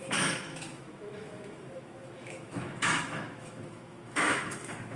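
Handling noise from drawing a folded paper question slip out of a bottle and opening it: three short, sharp noises, one just after the start, one past the middle and one near the end.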